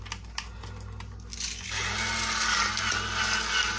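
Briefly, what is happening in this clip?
Gravity-activated electric pepper grinder running and grinding whole black peppercorns.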